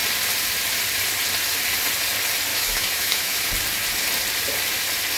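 Thick-cut bacon frying in a skillet on a gas burner, giving a steady sizzle.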